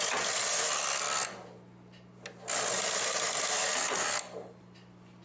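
Silver Reed SK840 knitting machine carriage sliding along the needle bed twice, each pass a second and a half or so of rattling clatter, while it knits a row of weaving pattern with the computer-driven needle selection working. A steady low hum continues between the passes.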